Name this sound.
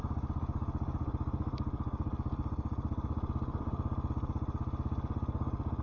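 motorcycle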